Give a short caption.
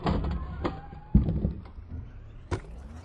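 Stunt scooter wheels rolling on rough asphalt with a steady low rumble, broken by about six sharp clacks of the deck and wheels striking down as the scooter hops around a log.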